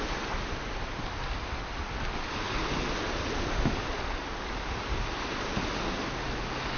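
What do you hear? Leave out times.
Small wind-driven waves breaking and washing against the shoreline in choppy water, with wind buffeting the microphone.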